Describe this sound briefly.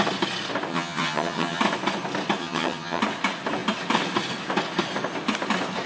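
Freight train rolling past.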